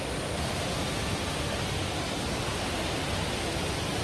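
Steady rushing of Jewel Changi's Rain Vortex, a tall indoor waterfall pouring from the dome into its pool.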